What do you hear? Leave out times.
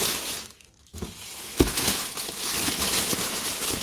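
Thin plastic bag crinkling and rustling as it is handled and pulled off a cardboard box, in stretches with brief pauses.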